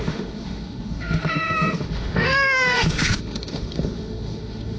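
A cat meowing twice, the second meow longer and louder, rising and then falling in pitch. A brief crackle follows just after the second meow.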